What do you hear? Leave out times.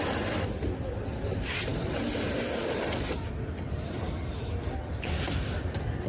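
Plastic casing of a Dawlance washing machine being handled and shifted on a tiled floor: rubbing and scraping with a few sharp knocks.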